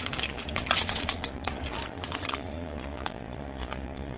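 Quick light clicks and ticks of small parts of a disassembled electric water pump being handled on a workbench, with one louder click near the end. A steady low hum runs underneath.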